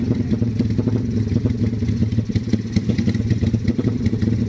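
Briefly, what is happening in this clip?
Modified drag-race motorcycle engine idling steadily, its pitch holding level without revs.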